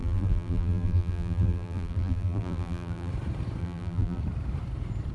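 Riding a motorbike along a road: a steady low rumble of wind on the microphone, with the engine running underneath.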